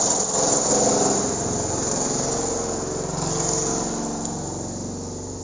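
A small engine running, its pitch drifting a little, fading away over the last couple of seconds.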